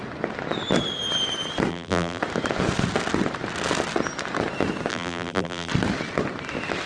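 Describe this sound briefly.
New Year's fireworks and firecrackers going off: a continuous barrage of overlapping bangs and crackling.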